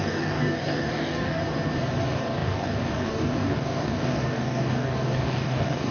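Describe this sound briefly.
Okuma MU-500 five-axis CNC machining center running: a steady low mechanical hum with a few faint steady whining tones above it.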